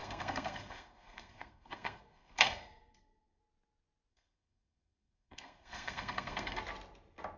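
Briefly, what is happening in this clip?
A few short bursts of clatter, several ending in a sharp knock, separated by dead silence.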